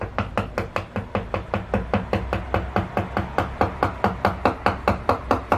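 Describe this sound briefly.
Round wooden carving mallet striking the handle of a gouge, cutting into cedar wood.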